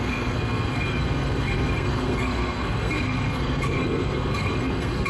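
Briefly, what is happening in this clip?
Diesel locomotives running with a loud, steady low drone, including a Union Pacific yard locomotive moving light toward the platform.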